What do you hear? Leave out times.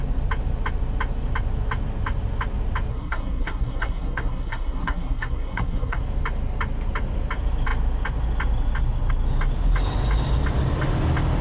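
Inside a semi-truck cab: the turn signal ticks steadily over the diesel engine and road noise for the first part.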